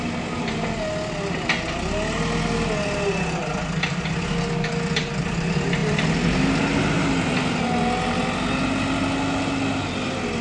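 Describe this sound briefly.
JCB backhoe loader's diesel engine running, its pitch rising and falling as it works the front loader bucket through soil, with a few sharp knocks.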